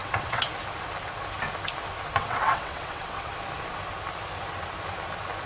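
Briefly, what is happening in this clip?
Lauki kofta balls deep-frying in hot oil in a kadhai: a steady crackling sizzle.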